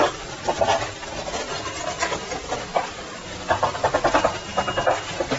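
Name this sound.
knife cutting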